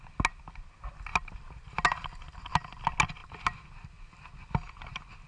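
Water splashing with irregular sharp knocks and clicks as a small brown trout is drawn into a landing net and lifted from the water.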